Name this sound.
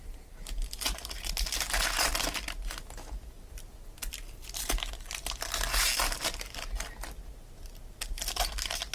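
foil wrapper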